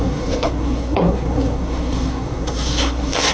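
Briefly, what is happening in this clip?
Three short knocks of things being set down or tapped on a table, the first the loudest.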